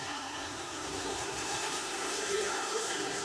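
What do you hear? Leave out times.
Electric RC plane motors and propellers flying overhead, among them the Ryder Mk1's Park 480 motor turning a three-blade prop: a steady whine made of several tones that drift slowly in pitch.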